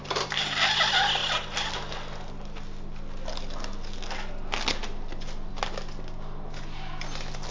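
Plastic cling film being pulled from a wrapping machine and stretched over a glass bowl, crinkling, with a few sharp taps about four and a half and five and a half seconds in. A steady low hum runs underneath.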